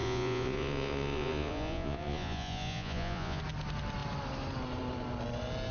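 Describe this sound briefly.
Dirt bike engine being ridden on a trail, its revs climbing and dropping again and again with the throttle, over a steady low rumble.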